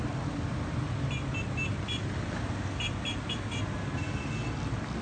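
Steady rumble of traffic driving through a flooded street. Over it a vehicle horn toots in two quick runs of about four short beeps, then gives one longer beep near the end.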